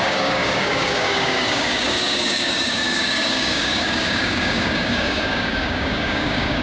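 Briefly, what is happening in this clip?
An Antonov An-124 Ruslan's four D-18T turbofan engines climbing out just after take-off: loud, steady jet noise with a high whine that slowly falls in pitch as the aircraft passes and moves away.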